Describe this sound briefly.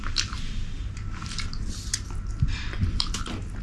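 Close-miked eating sounds: chewing with many irregular wet mouth clicks and smacks while eating fish curry and rice.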